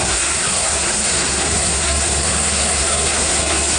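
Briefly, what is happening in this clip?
Multi-crop thresher running steadily as crop is fed in: a loud, continuous mechanical drone with a low hum and a rushing whir from the drum and fan.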